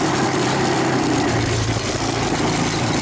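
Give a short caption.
2000 Honda Recon 250 ATV's single-cylinder four-stroke engine running steadily as the quad is ridden, its note changing a few times with the throttle.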